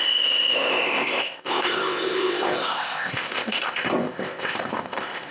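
Cordless drill boring a conduit hole through the bottom of an electrical enclosure, running steadily with a high whine in two runs of a second or two each. Scattered knocks and clatter follow as the enclosure is handled.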